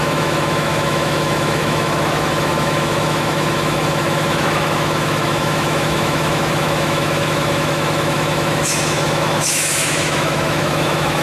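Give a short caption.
TIG welding a stainless steel pipe nipple onto a tank.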